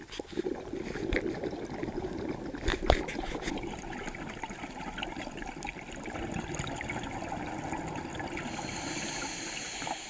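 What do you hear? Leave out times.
Scuba regulator breathing heard underwater.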